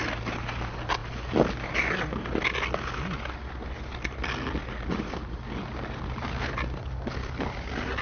Olsztyn, Polska - Ice skating (3)
Ice skating from distance. Built-in mics Zoom H4n.